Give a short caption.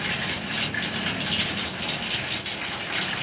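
Steady rain falling on flat rooftops, a hiss of drops.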